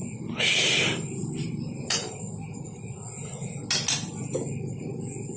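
A short rustle about half a second in, then a sharp click and later a quick pair of clicks from a wire bird cage holding a white-rumped shama, over a steady faint high-pitched tone.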